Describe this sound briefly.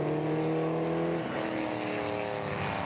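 BMW M3 E92 race cars' V8 engines at racing speed, the pitch repeatedly climbing through the revs and dropping at gear changes and braking.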